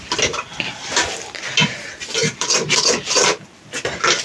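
Scattered light clicks and knocks of handling: a plate, cup and phone being moved about and set down, coming irregularly a few times a second.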